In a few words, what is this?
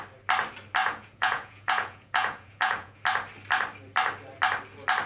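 ping pong ball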